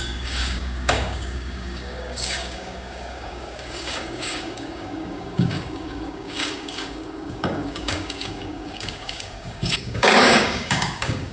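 Metal scooter transmission parts handled and set down on a workbench: scattered light clicks and knocks, with one much louder clatter about nine and a half seconds in.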